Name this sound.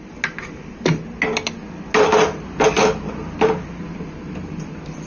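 pressure cooker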